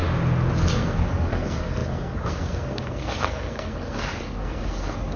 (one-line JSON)
{"title": "Maribor, Mestni park - evening walk in park", "date": "2012-08-28 21:50:00", "description": "walk through dark Mestni park, from this spot to the backyard of Mladinska 2.\n(PCM D-50, DPA4060)", "latitude": "46.56", "longitude": "15.65", "altitude": "284", "timezone": "Europe/Ljubljana"}